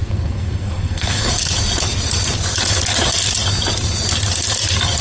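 Voice-controlled 3D printed cat feeder dispensing dry kibble: its servo turns a worm drive that pushes pellets out, and they rattle and crackle into the bowl in a dense run of small ticks starting about a second in.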